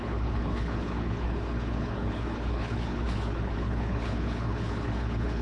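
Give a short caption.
Steady hum of a room air conditioner, with a few faint clicks and rustles of paper towel being handled.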